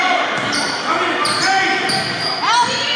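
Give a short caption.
A basketball being dribbled on a hardwood gym floor, with short high squeaks of sneakers on the wood, and voices echoing in a large gym.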